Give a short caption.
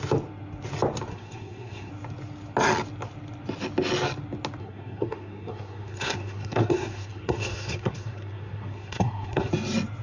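Chef's knife slicing a cucumber on a wooden cutting board.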